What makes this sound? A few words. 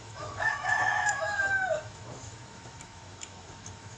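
rooster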